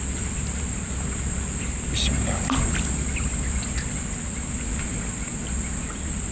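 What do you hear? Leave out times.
A few sharp knocks and clicks as fishing gear is handled in a wooden canoe.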